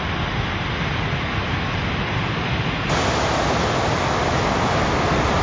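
Steady rushing roar of breaking ocean surf. About two and a half seconds in it switches abruptly to a slightly louder, brighter take of the same surf noise.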